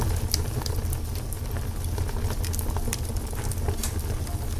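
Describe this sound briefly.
Wood log fire burning: a steady low rumble of the flames, with irregular crackles and pops from the logs scattered throughout.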